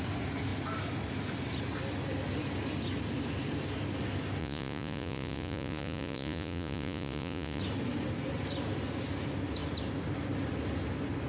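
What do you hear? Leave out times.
A steady low mechanical hum, unchanging throughout, with faint short high-pitched ticks scattered over it.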